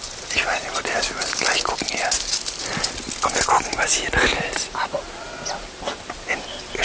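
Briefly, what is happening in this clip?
Two men whispering to each other in short hushed exchanges.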